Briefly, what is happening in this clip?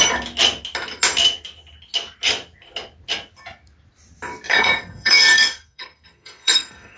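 Irregular metal clinks and clanks of hands and tools refitting the compression pins and fittings on the cylinder heads of a stopped 1954 Wichmann two-cylinder two-stroke diesel.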